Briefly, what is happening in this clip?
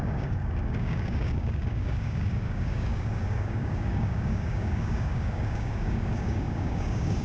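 Onboard sound of a car lapping a wet race circuit: a steady, loud mix of engine and wet-road noise.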